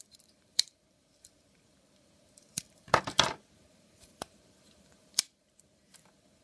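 Swiss Army knives being handled: scattered metallic clicks and taps from a Victorinox Pioneer Alox with aluminium scales and a red-handled Victorinox knife knocking together and against the wooden table, with a short rattly cluster of clicks about three seconds in.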